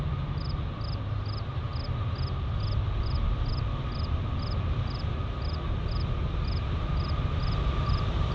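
Approaching train rumbling, building steadily louder, with a steady hum over it. A regular high-pitched chirp repeats about twice a second throughout.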